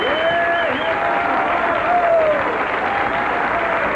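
Studio audience applauding steadily, with a few long cheers rising and falling over the clapping.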